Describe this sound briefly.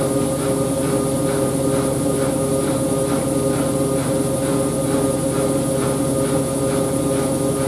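Siemens Siwamat IQ 716 front-loading washing machine spinning its drum at a steady speed: an unchanging motor and drum whine with a faint high-pitched tone above it.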